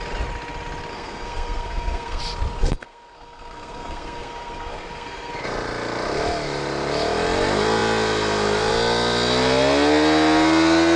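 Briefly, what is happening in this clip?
Motorcycle engines.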